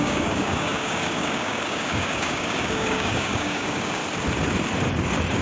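Steady rush of a tall waterfall falling onto rocks, heard from close to its base.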